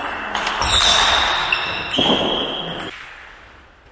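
Table tennis rally: the celluloid ball clicking off the bats and table, with the hits echoing through a large gym hall. The sound dies away near the end.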